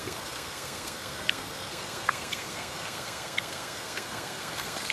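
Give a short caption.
Steady outdoor background hiss.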